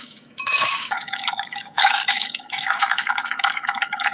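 Ice cubes dropped into a glass mixing glass, with a loud clatter about a second in and again at two seconds. The ice is then stirred with a metal bar spoon: quick, steady clinking of ice against the glass, which rings.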